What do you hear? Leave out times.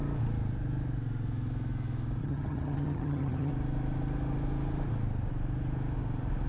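Royal Enfield Meteor 350's single-cylinder engine ticking over at low speed.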